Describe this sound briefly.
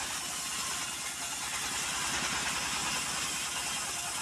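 Homemade band sawmill running, its blade cutting through timber over the steady drone of the machine. The sound shifts a few times as the work changes.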